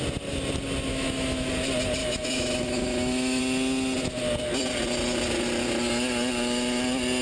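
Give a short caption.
Yamaha YZ85 two-stroke single-cylinder dirt bike engine under way at speed, its pitch climbing again and again as it revs up through the gears, holding steady between climbs. A rough rumble of wind and trail noise runs underneath.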